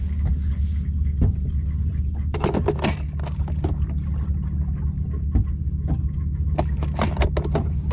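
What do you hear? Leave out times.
Small two-stroke outboard motor running steadily, with scattered knocks and rattles on top.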